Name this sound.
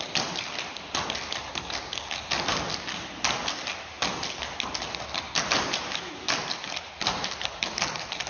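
tap shoes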